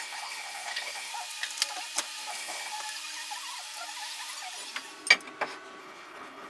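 Welded steel mobile base on casters being handled on a wooden workbench: a steady rolling rustle with faint wavering squeaks and a few light knocks. About four and a half seconds in come two sharper metal clicks, and near the end the sound drops away to a faint steady hum.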